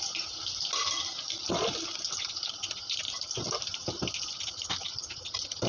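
Hot oil sizzling in a kadai as fried ivy gourd slices are scooped out with a slotted metal ladle, with about eight sharp clinks and scrapes of the ladle against the pan and plate.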